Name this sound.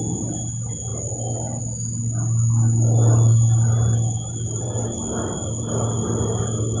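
insects, aircraft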